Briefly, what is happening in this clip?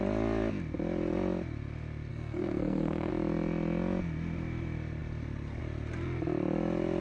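Dirt bike engine running hard along a trail, revving up and falling back again and again as the rider works the throttle and gears.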